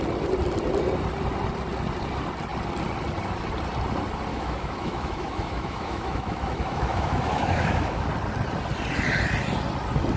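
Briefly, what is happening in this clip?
Engine of a moving road vehicle running steadily, with road and wind noise.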